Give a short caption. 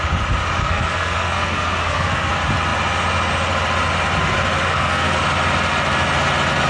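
New Holland tractor engine running steadily under load while driving an Imants spading machine through the soil.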